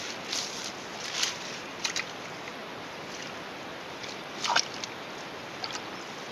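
Several brief rustles and small splashes of hands searching through floating water hyacinth leaves and shallow water, the loudest about four and a half seconds in, over a steady hiss.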